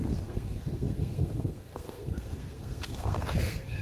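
Wind buffeting a phone's microphone: a faint, uneven low rumble.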